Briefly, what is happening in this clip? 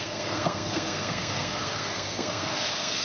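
CNC milling machine's high-speed spindle cutting a plastic eyeglass frame: a steady hissing whir with thin steady whine tones.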